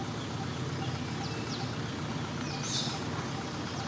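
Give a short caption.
Steady outdoor background noise with a low rumble.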